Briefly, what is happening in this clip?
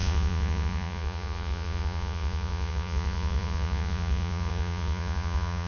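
Ford F-150's 5.0 Coyote V8 on its stock exhaust, remote-started cold.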